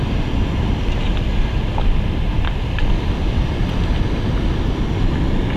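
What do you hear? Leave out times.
Steady low rushing noise of wind buffeting the microphone, mixed with water pouring over a river spillway.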